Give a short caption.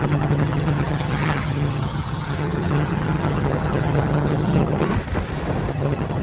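Snowmobile engine running at speed, a low drone that swells and eases, under heavy wind buffeting the microphone.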